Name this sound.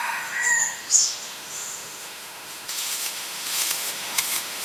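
bird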